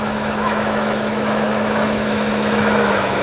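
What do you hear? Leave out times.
Small motorboat's outboard motor running at speed, a steady hum that grows louder.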